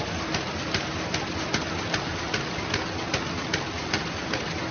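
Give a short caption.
Paper bag machine running at production speed.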